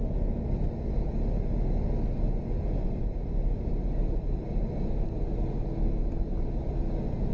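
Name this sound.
car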